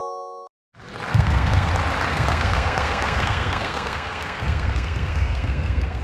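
A chime rings and stops under half a second in. After a brief gap comes applause, lasting about six seconds and fading out at the end.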